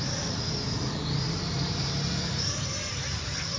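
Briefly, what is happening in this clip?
Small toy quadcopter drone with four tiny propellers whining in flight, the high pitch wavering up and down as its motors speed up and slow down.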